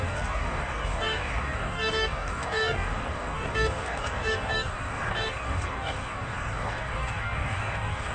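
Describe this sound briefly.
White's metal detector giving short, buzzy beeps as its search coil is swept over the grass.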